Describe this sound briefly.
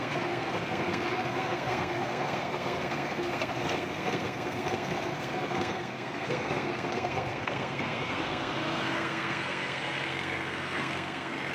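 John Deere 5075E 4WD tractor's diesel engine running steadily under load while a tractor-mounted gear-drive rotavator tills the soil, a dense mechanical clatter over a steady engine drone.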